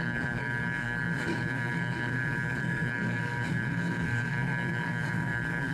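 Electric hair clippers running with a steady buzz as they trim a man's mustache and chin.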